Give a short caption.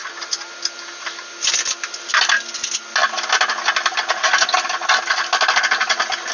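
Metal bar clamps clicking, rattling and scraping as they are slid and tightened across a glued plywood carcass.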